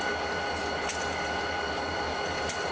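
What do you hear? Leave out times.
Diesel locomotive idling steadily, a constant low engine sound with a steady high whine over it and a few faint clicks.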